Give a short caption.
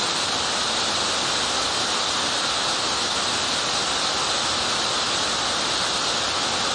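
Steady rush of a waterfall, with water tumbling over rocks in the stream below, even and unbroken throughout.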